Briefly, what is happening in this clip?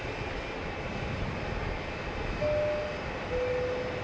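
Distant jet airliner engines running with a steady faint whine, while gusty wind rumbles on the microphone in irregular swells.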